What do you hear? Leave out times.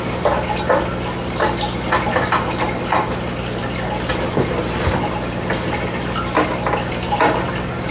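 Small hand screwdriver turning screws into the sheet-metal cover of an NVR recorder: a run of light, irregular clicks and ticks.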